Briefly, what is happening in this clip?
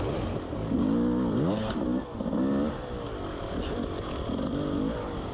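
Dirt bike engine heard from on board during an enduro ride, its revs swinging up and down as the throttle is opened and closed in short bursts.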